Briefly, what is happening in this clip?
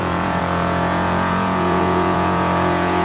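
A competition pulling vehicle's engine running hard at steady high revs.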